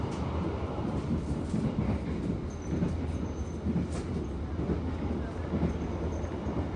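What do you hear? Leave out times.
Ride noise of a moving passenger train heard inside the coach: a steady rumble with scattered clicks from the wheels on the rails.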